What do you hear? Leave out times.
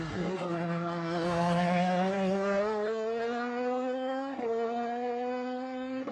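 Hillclimb race car engines at full throttle, one car after another. The pitch climbs and drops sharply at each upshift.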